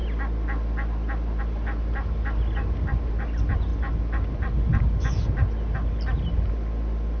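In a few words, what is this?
bird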